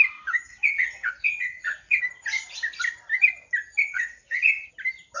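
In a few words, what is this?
bulbul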